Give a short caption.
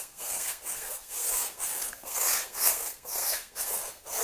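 Paintbrush stroking back and forth over canvas, applying gloss varnish.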